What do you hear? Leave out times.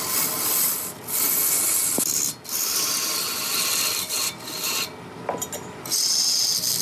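Turning tool cutting into wood spinning on a lathe: a dry scraping hiss that runs in stretches, broken off suddenly by several short gaps.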